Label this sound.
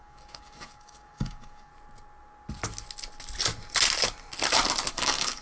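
card pack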